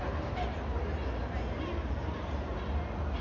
Radio Rijeka, Rijeka, balcony
City sounds @ summer time. recorded from balcony of Radio Rijeka (5m above street level).
8 July, 22:40